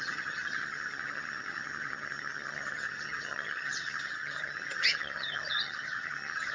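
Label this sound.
songbird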